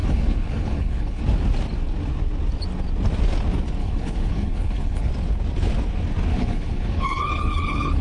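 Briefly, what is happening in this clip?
A vehicle on the road, its engine and road noise making a steady low rumble.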